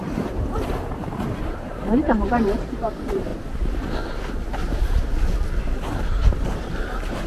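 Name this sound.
outdoor ambience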